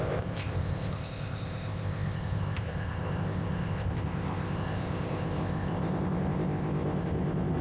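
A vehicle engine running steadily at low revs, its pitch stepping up slightly about three seconds in.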